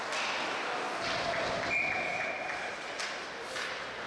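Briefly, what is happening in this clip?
Ice hockey play in a rink: scattered thuds and knocks of puck, sticks and boards over steady arena noise.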